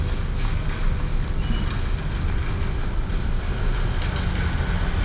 At the entrance to the hypermarket, Traffic sound, Footsteps
Taoyuan City, Zhongli District, 中華路一段450號, 21 April 2018, ~18:00